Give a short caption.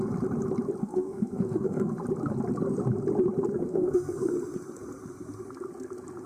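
Underwater recording of scuba divers breathing.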